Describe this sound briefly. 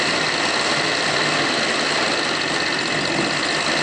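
Domestic sewing machine stitching in runs.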